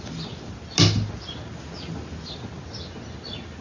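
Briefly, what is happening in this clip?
Wooden rigid heddle loom being worked.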